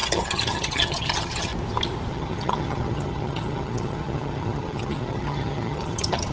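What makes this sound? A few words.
pouring liquid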